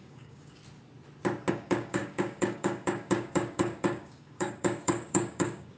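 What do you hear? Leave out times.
Small hammer gently tapping a pin punch to drift the front sight pin out of a Trapdoor Springfield rifle's barrel.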